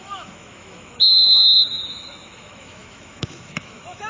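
Referee's whistle blown once, a short, shrill blast of about half a second, signalling the free kick to be taken. Two sharp knocks follow near the end.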